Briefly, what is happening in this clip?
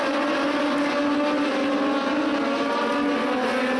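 Several Legend race cars' small high-revving motorcycle engines racing together on a short oval. Their pitches rise and fall steadily as they go through the laps.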